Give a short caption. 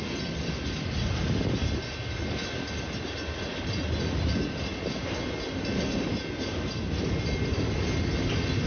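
Union Pacific autorack freight cars rolling past at close range: a steady, loud rumble and clatter of steel wheels on the rails, with faint thin high tones from the wheels above it.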